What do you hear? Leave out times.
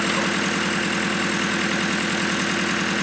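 Farm tractor engine running steadily as its front-end loader works.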